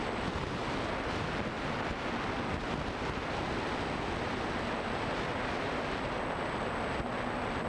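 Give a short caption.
Loud, steady wind noise buffeting the microphone of the camera on a DJI F550 hexacopter in flight, with a faint wavering hum of the motors beneath; the craft is struggling against strong gusts.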